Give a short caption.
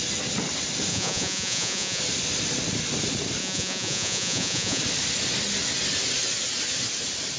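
Bulleid West Country class steam locomotive 34027 'Taw Valley'.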